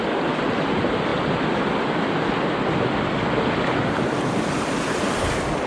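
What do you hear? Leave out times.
Shallow rocky river running over stones in a steady rush of water.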